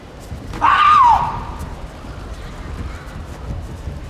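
A taekwondo fighter's kihap: one loud, sharp yell about a second in, lasting about half a second, its pitch rising briefly and then falling away.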